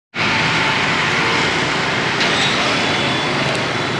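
Scooter and motorbike traffic on a city street: a steady mix of small engines and road noise, broken by a brief total silence just after the start.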